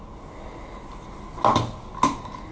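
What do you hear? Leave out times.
Light clicks and taps of small hard makeup items being handled: a makeup brush and a palette being picked up and tapped.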